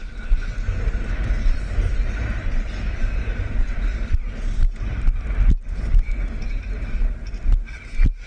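Wind buffeting a horse rider's action-camera microphone at a lope, over the horse's hoofbeats on soft arena dirt, with a few sharp knocks.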